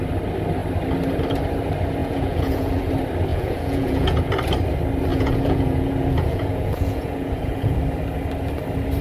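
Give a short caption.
A bus's engine and road noise heard from inside the passenger cabin, running steadily as the bus drives.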